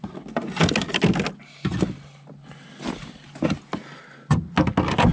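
Irregular knocks, clicks and scrapes of handling in a fishing kayak while a bass is held and lifted, coming in short clusters with pauses between them.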